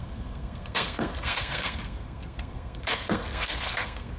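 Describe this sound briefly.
3D-printed repeating crossbow (Faramir Mini Adder) shooting in quick succession.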